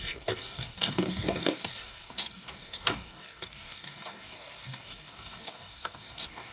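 Water lapping and sloshing against a small fishing boat's hull, with scattered sharp clicks and knocks, the loudest about two and a half seconds in.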